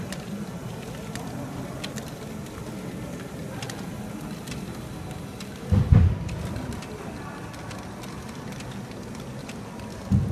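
LEGO Great Ball Contraption modules running: small plastic balls clicking and rattling through the mechanisms over a steady background din of motors. Two dull low thumps stand out, one about six seconds in and one near the end.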